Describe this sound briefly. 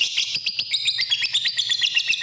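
Lovebird giving several short, shrill calls.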